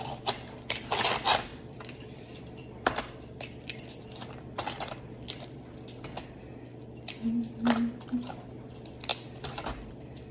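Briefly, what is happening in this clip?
Crab legs being cracked and picked apart by gloved hands over crinkling aluminium foil, with metal bangle bracelets jangling and clinking.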